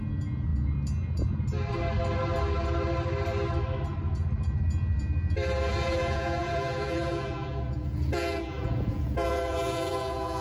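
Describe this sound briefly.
Railroad crossing bells ringing steadily while EMD SD59MX diesel locomotives approach with a low rumble that grows louder.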